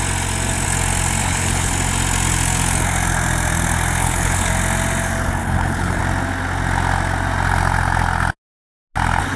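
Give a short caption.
Massey Ferguson 7250 DI tractor's three-cylinder diesel engine running steadily under load as its rotavator churns a flooded paddy field.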